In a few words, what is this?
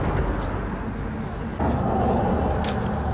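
traffic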